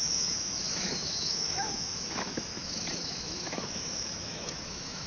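Steady, high-pitched chirring of insects such as crickets or cicadas, dipping briefly now and then. Faint short calls sound in the background.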